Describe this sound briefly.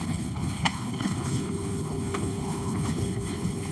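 Whiteboard duster rubbing back and forth across a whiteboard in repeated wiping strokes, with a couple of sharp taps.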